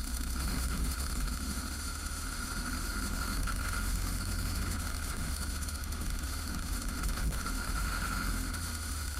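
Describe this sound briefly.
Go-kart engine running at racing speed on a lap, its note swelling several times along the straights and easing off in between. A heavy low rumble from wind on the onboard microphone runs under it.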